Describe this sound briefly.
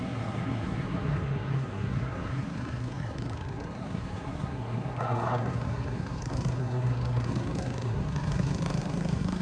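Steady rumble of jet engines from wide-body airliners landing, mixed with road traffic noise.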